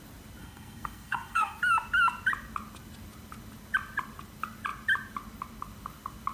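Pomeranian puppy whimpering in high whines: a quick string of calls about a second in, then a run of short yips that grow shorter and fainter toward the end.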